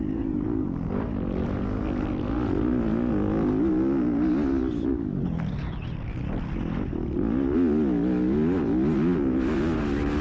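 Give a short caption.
Motocross bike engine revving on the track, its pitch rising and falling again and again as the throttle is opened and closed.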